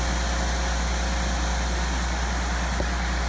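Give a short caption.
Rear-discharge ready-mix concrete truck's diesel engine running steadily, a low even drone.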